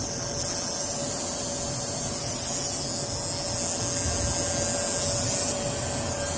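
Car fuel injector's solenoid buzzing steadily as a function generator pulses it with a square wave at about 180 Hz on a 5 V supply, still opening and closing at this rate.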